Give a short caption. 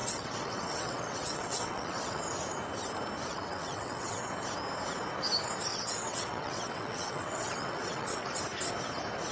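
Nestling birds begging, thin high-pitched chirps repeated in quick runs over a steady background hiss.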